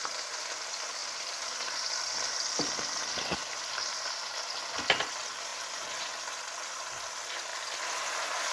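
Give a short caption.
Mahi-mahi fillet sizzling steadily in oil in a nonstick frying pan, with a few short sharp clicks and scrapes of a spatula against the pan.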